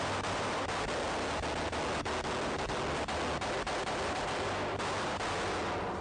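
A volley of handgun fire: many shots in rapid, overlapping succession that merge into a continuous rattle, stopping abruptly near the end.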